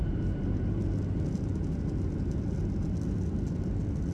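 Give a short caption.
Jet airliner cabin noise during the landing rollout on the runway: a steady loud rumble of the engines and the wheels on the runway.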